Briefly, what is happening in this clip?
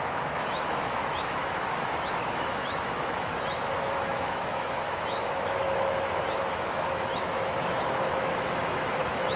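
Steady hiss of road traffic noise.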